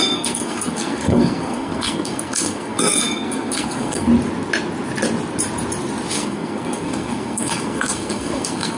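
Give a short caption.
Eating by hand from steel dishes.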